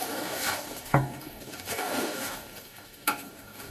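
Steel spoon stirring a thin, watery curry in a metal pot, with liquid swishing and two sharp clinks of the spoon against the pot, about a second in and again after three seconds.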